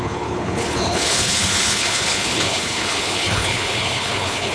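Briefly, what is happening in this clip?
Interior running sound of a Fukuoka City Subway 1000N series train with Hitachi 3-level IGBT-VVVF control: steady traction motor and inverter tones over wheel and track rumble as it runs toward a station stop.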